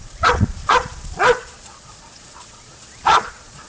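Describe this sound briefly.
Pig-hunting dog baying a goat: sharp barks in quick runs of two to five, repeated all through.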